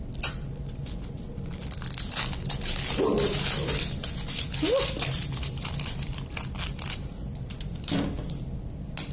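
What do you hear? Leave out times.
Small plastic bags of diamond-painting drills crinkling as they are handled, with scattered light clicks.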